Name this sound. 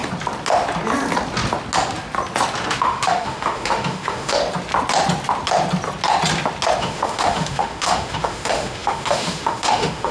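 horse hooves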